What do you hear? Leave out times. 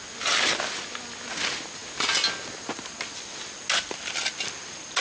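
Long-handled shovel digging into soil that is half stone: irregular crunching scrapes and knocks of the blade, with a few sharper strikes.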